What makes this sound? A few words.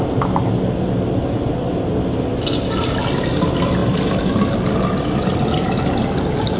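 water pouring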